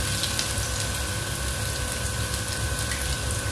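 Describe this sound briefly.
Chopped ginger and garlic sizzling steadily in hot oil in a wok, a continuous fine crackle of frying.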